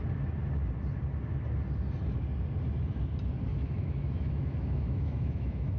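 Steady low rumble of a Haramain high-speed train heard inside the passenger car while it runs at high speed.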